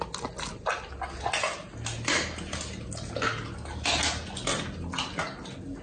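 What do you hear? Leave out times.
A German Shepherd chewing and tearing at a chunk of raw meat.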